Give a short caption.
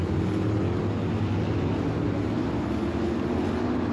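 A pack of BriSCA F1 stock cars racing, their V8 engines running loud and continuous, the note slowly swelling and fading as the cars pass round the oval.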